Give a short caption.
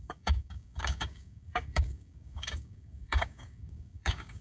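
Wood being chopped.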